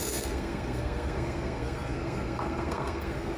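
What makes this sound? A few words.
room hum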